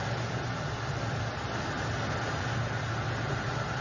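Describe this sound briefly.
Patrol boat's engine running steadily, a low drone with a steady hiss of wind and sea over it.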